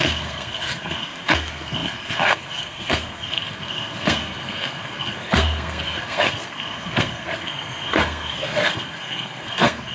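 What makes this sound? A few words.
digging tool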